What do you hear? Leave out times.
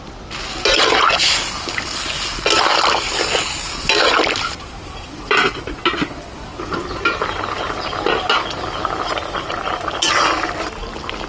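Metal cookware clatter: a lid and a metal spatula knocking and scraping against an aluminium karahi, with several sharp clinks spread through, over the bubbling of a simmering vegetable curry.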